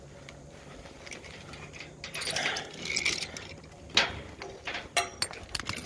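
Rustling, then a run of sharp mechanical clicks and rattles from about four seconds in, the first of them the loudest.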